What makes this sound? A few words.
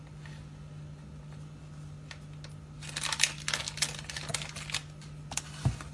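teaspoon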